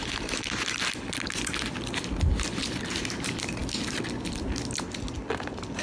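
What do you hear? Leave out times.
A crinkly lollipop wrapper being handled and crumpled in the fingers.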